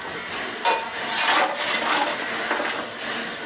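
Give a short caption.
Narrow-gauge steam locomotive hissing, with irregular clicks and knocks.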